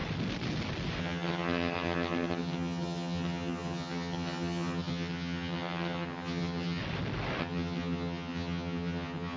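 Dense, continuous din of aerial-bombing explosions, a rolling rumble with no single blast standing out. It shifts abruptly about three and a half and again about five seconds in.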